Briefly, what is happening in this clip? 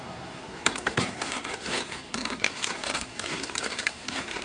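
HO-scale PECO Code 83 turnout being pried up off its glued, alcohol-soaked ballast.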